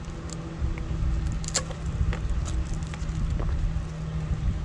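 Scattered light clicks and taps as a 48-volt e-bike battery pack is handled and set against a folding bike's frame, over a steady low hum.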